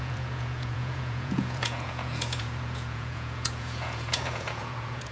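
Steady low mechanical hum, like a running fan, with a few faint clicks as wires and side cutters are handled.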